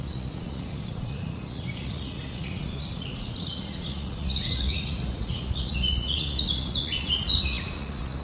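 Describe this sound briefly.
Many small birds chirping and singing over a faint outdoor background.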